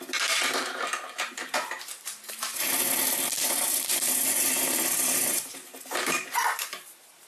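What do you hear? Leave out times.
Hand file scraping over the machete's handle in long runs of strokes.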